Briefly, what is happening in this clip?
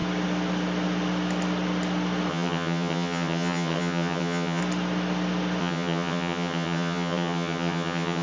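Steady electrical hum with a constant hiss from the recording setup, with a few faint scattered clicks.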